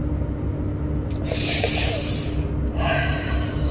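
A woman crying, sniffling in two noisy breaths through the nose: a longer one about one and a half seconds in and a shorter one near the end.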